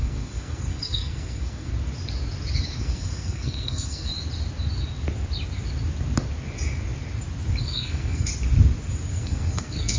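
Small birds chirping now and then in open scrubland, over a steady low rumble of wind on the microphone.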